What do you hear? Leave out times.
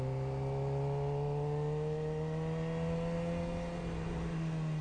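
Suzuki GSX-R 600's inline-four engine running under way in gear.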